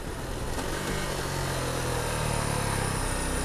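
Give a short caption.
Suzuki V-Strom SX 250's single-cylinder engine revving up and easing off several times as the bike is ridden over a rough dirt trail, its pitch rising and falling over a steady low rumble. The throttle is opened hard on the dirt, trying to spin the rear wheel, which keeps gripping.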